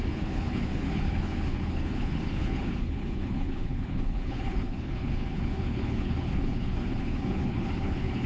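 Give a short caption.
Truck's diesel engine running steadily while the truck drives on, heard from inside the cab together with road noise; the sound is a loud, even low rumble with a faint steady whine above it.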